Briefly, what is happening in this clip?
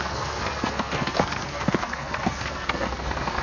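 Heavy diesel earthmoving machinery running steadily, with dense clatter and scattered knocks over the engine hum.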